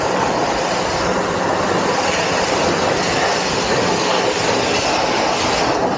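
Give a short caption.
Pressure-washer wand spraying a high-pressure jet of water onto the engine and frame of a stripped motorcycle, a loud steady hiss of spray.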